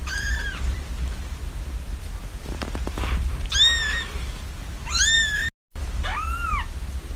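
Very young kittens mewing: four short, high-pitched mews, each rising and then falling in pitch.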